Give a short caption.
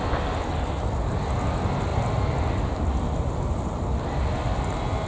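Water sprinkling steadily from the rose of a plastic watering can onto seedlings and bare soil, making a rain-like shower sound.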